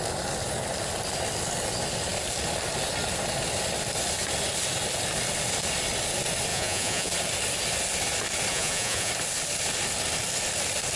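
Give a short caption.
Slices of meat sizzling on a griddle pan over a gas camp stove, a steady frying hiss with scattered sharp pops.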